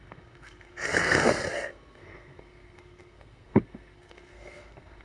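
Noodles slurped in one long noisy pull lasting about a second, followed a couple of seconds later by a single sharp click.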